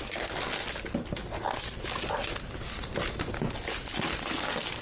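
Cellophane wrap on a product box crinkling as it is cut and pulled off, in uneven crackles and rustles.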